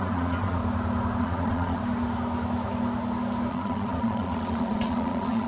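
A steady low mechanical hum, with a few faint clicks near the end.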